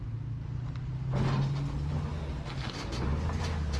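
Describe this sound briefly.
Vehicle engine running with scattered rattles and clunks, as an SUV is driven up onto a car-hauling flatbed trailer with a wooden deck.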